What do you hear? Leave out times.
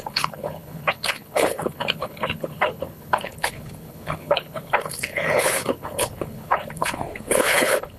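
Close-miked eating sounds: wet chewing and biting of sauce-coated fried chicken and spicy instant noodles, a steady run of quick mouth clicks and crunches with a few longer noisy mouthfuls.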